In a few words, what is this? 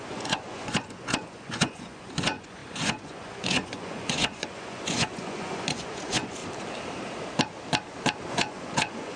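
chopping and frying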